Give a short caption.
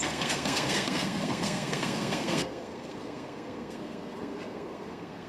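Old electric suburban train pulling out.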